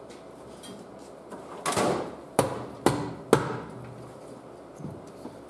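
A hammer tapping the crankshaft straightener on a lawnmower engine's crankshaft to push it down: three sharp strikes about half a second apart, each with a short ring. A brief clatter comes just before them.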